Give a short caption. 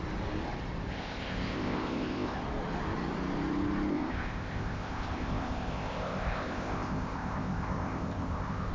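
Road traffic and wind rushing on the microphone of a moving bicycle: a steady noise of passing cars.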